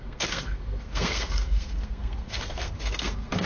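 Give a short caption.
Soft, scattered clicks and rustles of small beading parts and tools being handled while a jump ring is picked out and put on.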